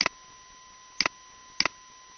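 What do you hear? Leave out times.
Computer mouse clicking.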